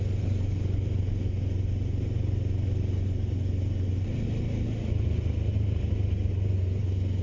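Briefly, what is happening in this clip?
Honda CBR400R's parallel-twin engine running as the motorcycle is ridden.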